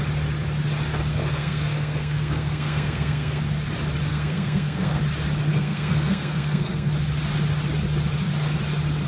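The towboat's diesel engine pushing the car ferry runs at a steady low drone that holds one pitch throughout.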